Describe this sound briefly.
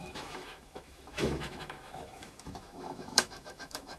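A thin steel knife worked into the glued seam between a cello's back and rib: irregular clicks, small cracks and scrapes as the blade pries at the old glue joint. The joint resists and does not open easily.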